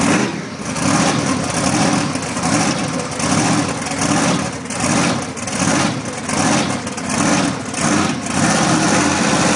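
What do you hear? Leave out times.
Grave Digger monster truck's supercharged big-block V8 running loud with a rhythmic, pulsing idle.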